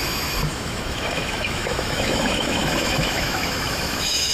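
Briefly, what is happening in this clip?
Scuba breathing heard underwater through a diver's regulator.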